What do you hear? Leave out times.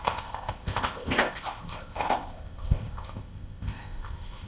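Old English sheepdog eating dry kibble from a metal bowl.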